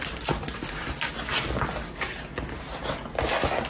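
Handling noise of a large rolled diamond-painting canvas: soft rustling with irregular light taps and clicks as it is rolled back and moved over a wooden table.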